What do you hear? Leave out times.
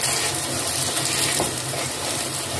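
Laccha paratha frying in ghee on a hot tawa: a steady sizzling hiss with light crackles, while a spatula presses and turns the bread.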